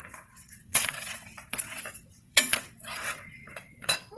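A steel spoon clinking and scraping against a metal tray and pans: several separate clinks, one about halfway through ringing briefly. A short rising squeak near the end.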